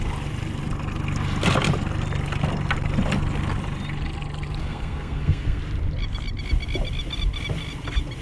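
Handling knocks in an aluminium boat, with one sharper clunk about one and a half seconds in, over a steady low hum. From about six seconds in, a rapid high chirping starts up.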